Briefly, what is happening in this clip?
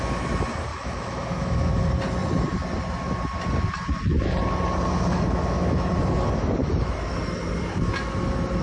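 Kobelco crawler crane's diesel engine running with a steady hum, with scattered metallic clanks and knocks from the machine.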